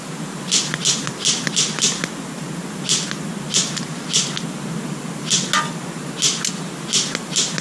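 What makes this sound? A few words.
clicks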